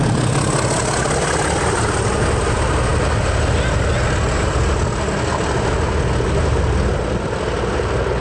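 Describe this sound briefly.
Two Colas class 37 diesel-electric locomotives, 37219 and 37254, passing under power: the deep running of their English Electric V12 diesels with the rumble of the train on the rails.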